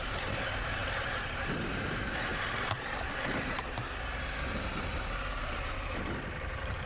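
Motorcycle riding at speed: a steady mix of engine and wind noise with a heavy low rumble. It cuts off suddenly near the end.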